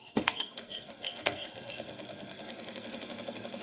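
Sewing machine stitching at a steady speed, a fast, even run of needle strokes that starts about half a second in, with a few sharper clicks over the first second or so.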